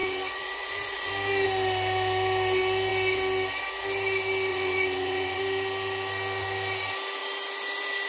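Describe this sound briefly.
Dremel rotary tool running at high speed as its bit carves wood, a steady high whine whose pitch sags briefly now and then as the bit bites in.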